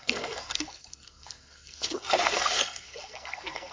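A small fish splashing and thrashing at the surface of shallow water beside a keep net: a short splash just after the start and a louder, longer one about two seconds in.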